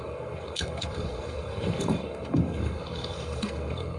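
Small waves lapping against the side of a small fishing boat, with about five short sharp clicks and knocks, the loudest about a second in.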